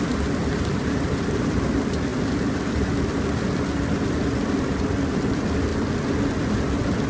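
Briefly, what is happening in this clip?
Steady cockpit noise of a Beechjet 400XP twin-turbofan business jet on final approach and touchdown in heavy rain: even rushing of airflow and engine noise with rain on the windscreen.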